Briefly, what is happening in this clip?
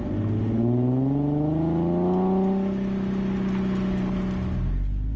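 Nissan 370Z's 3.7-litre V6 exhaust, heard at the tailpipe with the stock catalytic converters still in place, while the car drives.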